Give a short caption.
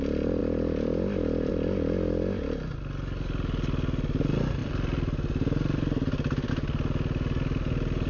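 Enduro motorcycle engine running under load close to the microphone as the bike rides a snowy trail.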